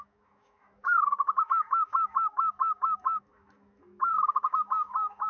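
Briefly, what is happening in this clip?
Zebra dove (perkutut) cooing.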